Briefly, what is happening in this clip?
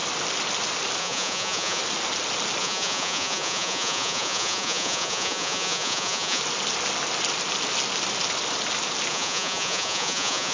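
Heavy rain falling steadily: an even hiss of countless drops with a few sharper ticks of single drops.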